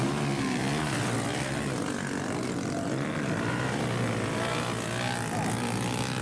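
Several small motorcycle engines revving together as the bikes plough through mud, their overlapping buzzing notes rising and falling.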